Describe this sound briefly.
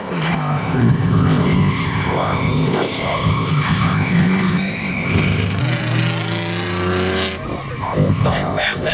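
Drift cars' engines revving up and down repeatedly as they slide through the corners, with tyres screeching on the asphalt.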